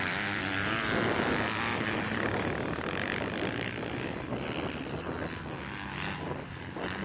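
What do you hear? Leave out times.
Motocross bike engines revving, their pitch rising and falling again and again as the bikes accelerate and back off around the track.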